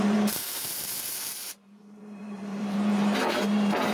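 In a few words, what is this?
welder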